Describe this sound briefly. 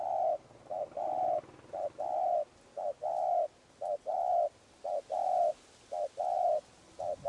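Spotted dove cooing: a few short groups of two or three coos.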